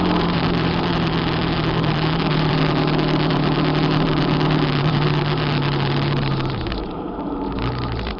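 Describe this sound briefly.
Motorcycle engine running at a steady cruise under loud wind rush.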